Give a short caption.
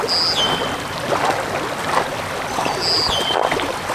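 Shallow stream running over gravel.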